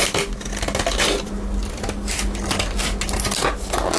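Scissors cutting into a stiff plastic blister pack, followed by irregular clicks and crinkling as the plastic packaging is pulled open.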